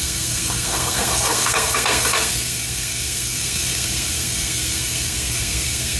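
Flounder fillets sizzling steadily in olive oil in a frying pan. A few sharp scrapes and knocks against the pan come about one to two seconds in.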